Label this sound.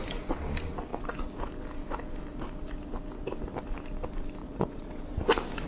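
chewing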